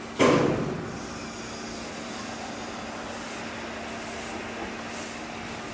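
A steady low hum with one sudden loud knock about half a second in that dies away over about half a second.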